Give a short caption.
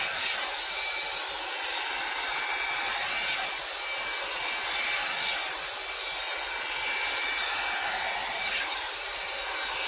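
Electric hot-air styling brush blowing steadily as it is drawn through long hair: an even fan hiss with a thin, steady whine.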